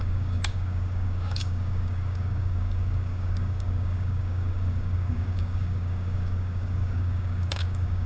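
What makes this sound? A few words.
camera controls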